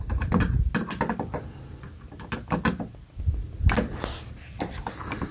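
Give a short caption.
Scattered light clicks and taps of a metal tool working against a brass doorknob.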